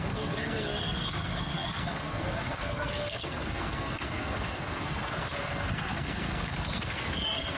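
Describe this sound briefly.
Busy street ambience: background voices over a steady low rumble of traffic, with occasional short scrapes and knocks of shovels spreading loose fill on the road.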